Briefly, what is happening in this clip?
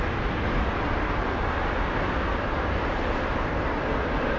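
Cebu Pacific Airbus A320's twin jet engines at takeoff power through the takeoff roll, liftoff and climb-out.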